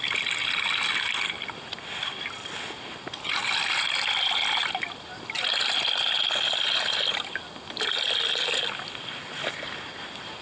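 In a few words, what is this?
pouring water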